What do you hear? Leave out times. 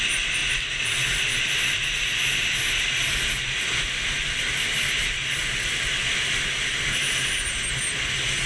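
Steady rush of wind over a skier's camera and the hiss of skis on snow during a fast downhill run, with a faint high whistling.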